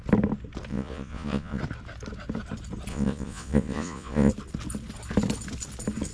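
Footsteps on a leaf-strewn dirt forest trail, about two steps a second, with a dog panting close by.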